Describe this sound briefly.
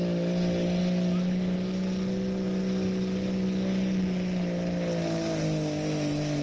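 Turbo-diesel pickup trucks pulling a sled at full throttle. The first engine's note holds steady.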